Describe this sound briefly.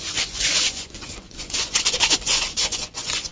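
Paper towel rubbed along the steel shaft of an electric fan motor's rotor, wiping it clean.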